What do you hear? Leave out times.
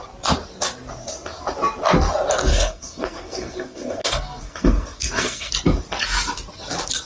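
Close-miked chewing of a mouthful of rice and chicken curry, with a run of sharp, irregular wet mouth clicks and lip smacks.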